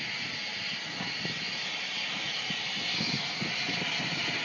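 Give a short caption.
Bulleid Battle of Britain class three-cylinder steam locomotive moving slowly as a light engine: a steady hiss of steam with regular exhaust beats.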